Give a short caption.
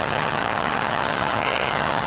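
Diesel-electric freight locomotive approaching, its engine drone slowly growing louder. Three short, higher-pitched bursts stand out.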